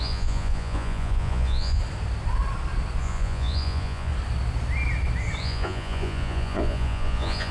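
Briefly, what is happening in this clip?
Tropical woodland ambience.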